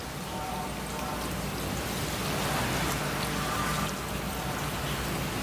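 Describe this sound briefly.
A thin stream of tap water running and splashing steadily onto a gutted flathead fish while fingers rinse out its belly cavity.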